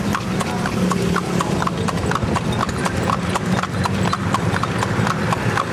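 Hooves of a horse pulling a two-wheeled cart clip-clopping steadily on a wet paved street, a quick, even run of sharp strikes.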